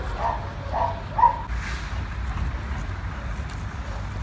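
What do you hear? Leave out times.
Two dogs playing.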